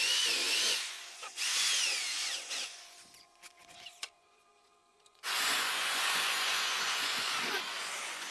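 Hand-held electric rotary tool cleaning out the exhaust port of a motorcycle cylinder head. It runs in two short bursts, stops for about two seconds, then runs again steadily, its motor pitch wavering as it bears on the metal.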